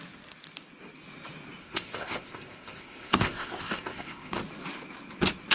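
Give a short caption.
Wood campfire crackling.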